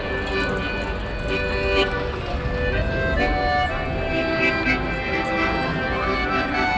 Altstadt, Bremen, Deutschland - bremen, in front of st.petri dom
At he square in front of the St. petri Dom. The sound of an accordeon player who sits in front of the cathedral stairways. In the distance the sound of metal pipes handled by construction workers on the market place.
soundmap d - social ambiences and topographic field recordings